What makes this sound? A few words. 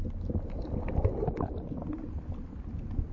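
underwater noise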